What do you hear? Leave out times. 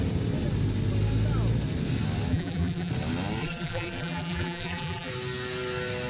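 Many motorcycle and scooter engines idling together in a packed group.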